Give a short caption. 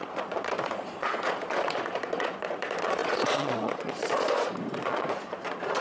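Thin clear plastic packaging, a blister tray and its wrapping, crinkling and crackling as it is handled, in a dense irregular run of crackles.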